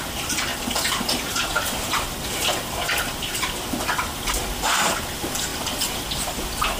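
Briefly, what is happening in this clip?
Two pigs eating from bowls: a run of irregular chewing and smacking clicks.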